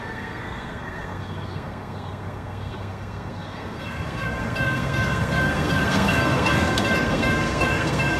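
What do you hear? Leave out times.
Approaching F40PH-3C diesel locomotive on an Altamont Corridor Express commuter train.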